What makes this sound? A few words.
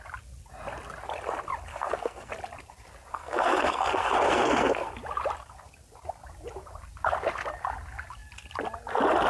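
water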